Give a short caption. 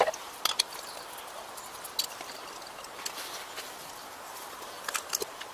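Handling noises from a small camping cook kit.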